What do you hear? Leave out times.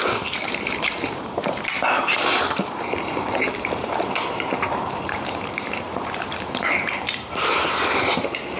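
Close-miked eating sounds: a man chewing and slurping braised beef trotter meat straight from a bowl, with chopsticks clicking against the bowl in irregular bursts.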